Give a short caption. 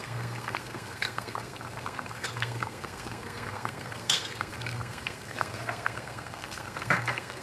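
Water with pumpkin chunks and pandan leaves bubbling at a boil in a stainless steel pot, with sharp clicks of chopsticks knocking against the pot as the pieces are stirred.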